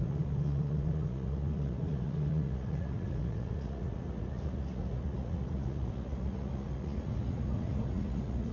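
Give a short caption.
Airbus A320neo airliner taxiing at idle engine power.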